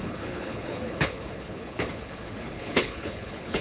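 A moving train heard from on board: a steady rumble of wheels on rails, broken by four sharp clacks about a second apart as the wheels cross rail joints or points. The second and fourth clacks are the loudest.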